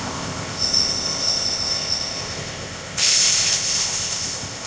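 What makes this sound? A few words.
outdoor ambience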